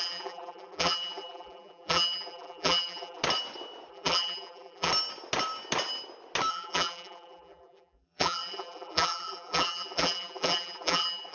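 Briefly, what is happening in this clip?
Bul Armory Radical 2011 pistol in .40 caliber firing two fast strings of shots.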